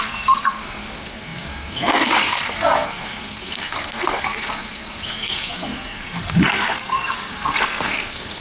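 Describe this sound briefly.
River water splashing in short, irregular bursts.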